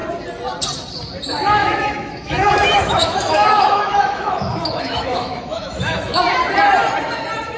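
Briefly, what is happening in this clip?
Indoor volleyball rally: sharp smacks of the ball off players' hands and arms and the floor, amid players' and spectators' voices echoing in a large gymnasium.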